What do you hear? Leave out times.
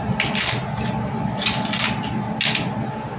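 Irregular small clicks and taps of batteries being handled, over a faint steady hum.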